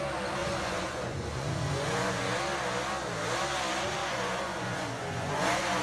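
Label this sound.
truck engine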